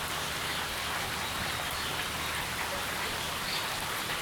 Soundscapes > Urban
2025 04 22 13h07 Gergueil Rain XY
Subject : Garden ambience of rain in Gergueil. Date YMD : 2025 04 22 13h07 Location : Gergueil France. Hardware : Zoom H2n XY mode. Weather : Raining, little to no wind. Processing : Trimmed and Normalized in Audacity.
Zoom, outdoor, Xy, April, raining, cote-dor, Rain, H2n, Gergueil, 2025, ambience